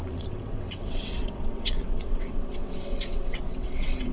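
Eating sounds: chewing, and a plastic spoon scraping and clicking on a takeaway food container in short crisp strokes, over a low steady hum inside a car's cabin.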